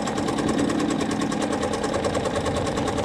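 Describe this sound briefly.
Embroidery machine stitching steadily as it sews the backing fabric onto a quilt block in the hoop.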